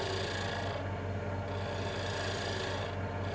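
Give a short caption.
Skew chisel cutting a spinning myrtlewood cylinder on a Delta 46-460 wood lathe: a steady scraping shave of wood over the constant hum of the lathe motor. The cut breaks off for a moment several times as the tool is lifted away.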